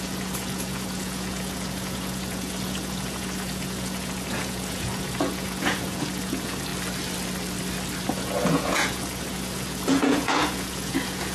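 Chicken drumsticks simmering and softly sizzling in soy-sauce braising liquid in a frying pan. A few sharp knocks come in the last few seconds.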